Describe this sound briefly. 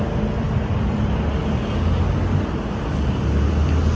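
CAF Urbos 3 light rail tram moving slowly past at a stop.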